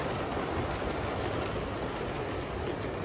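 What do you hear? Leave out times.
LGB G-scale model trains running along the layout's track: a steady rolling rumble.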